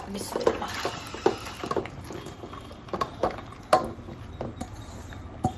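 Soaked wheat and black-eyed peas being tipped and scraped by hand from a metal bowl into a pressure cooker: wet grains sliding and falling into the pot, with scattered knocks of metal on metal, the loudest about three and a half seconds in.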